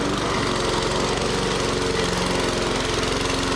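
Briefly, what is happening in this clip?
Walk-behind gas push lawn mower running steadily while cutting tall grass, its engine note dipping briefly in pitch now and then.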